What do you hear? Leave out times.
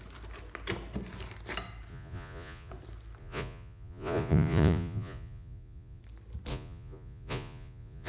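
Hands kneading and folding slime packed with foam beads (floam) in a glass dish.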